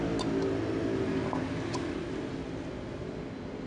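Steady hum of an engine running in the background, with a few light metal clicks as a long steel rod works against a removed Yamaha Scorpio cylinder head at its camshaft end.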